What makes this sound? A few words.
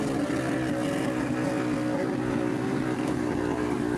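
jet ski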